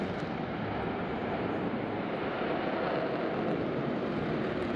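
F-16 fighter jet flying overhead with its engine in afterburner: a steady, even jet noise.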